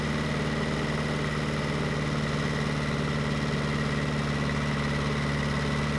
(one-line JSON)
{"title": "Morasko, field road near train tracks - tractor", "date": "2016-02-08 12:35:00", "description": "man working with a tractor, gathering some cut down branches into a trailer. (sony d50)", "latitude": "52.47", "longitude": "16.91", "altitude": "99", "timezone": "Europe/Warsaw"}